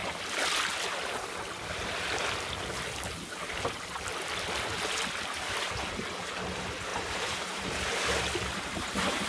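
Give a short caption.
Wind buffeting the microphone over water rushing and splashing along the hull of a small wooden sailing boat under way, in a freshening breeze that comes in gusts.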